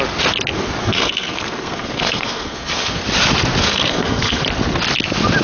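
Wooden dog sled running over packed snow behind a husky team: the runners scrape and hiss, with irregular crunches and knocks.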